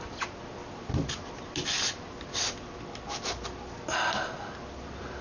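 Handling noise from an LCD panel being reassembled, its backlight assembly pressed back into the metal and plastic frame: scattered light clicks and taps, one dull knock a little over half a second in, and a brief rub about three and a half seconds in.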